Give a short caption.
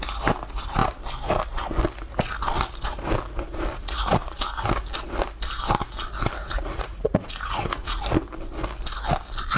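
Close-miked crunching of chunks of blue-and-white ice, bitten and chewed, with many crisp cracks in quick succession.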